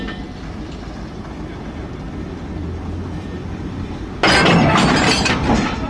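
Railway vehicles being shunted together for coupling: a low rumble as they close slowly, then, about four seconds in, a sudden loud metallic clanking as buffers and couplings meet and the vehicles bump together.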